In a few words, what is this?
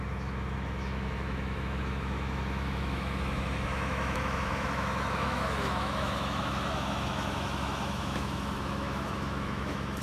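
truck engine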